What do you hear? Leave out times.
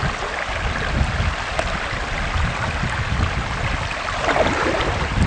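Wind buffeting the microphone in low gusts over a steady hiss of moving water.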